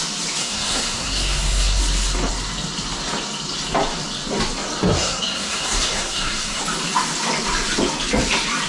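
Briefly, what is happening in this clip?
Water running steadily from a kitchen tap into the sink, with a few short light knocks.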